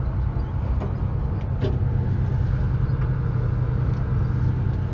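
Fishing boat's engine running with a steady low drone, with a few faint ticks.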